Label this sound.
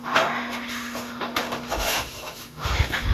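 ceiling fan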